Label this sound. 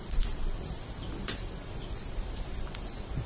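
cricket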